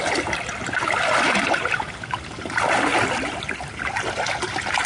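Shallow water trickling and splashing lightly, with small irregular splashes.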